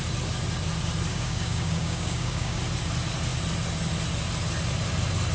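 Box Chevy's engine idling steadily, a low even hum.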